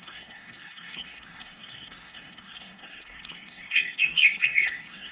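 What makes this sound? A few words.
insect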